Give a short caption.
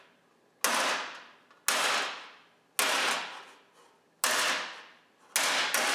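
A hammer pounding 18-gauge sheet steel freehand, forming a bend in a rust repair panel. The blows come in quick clusters with short pauses, each blow ringing briefly.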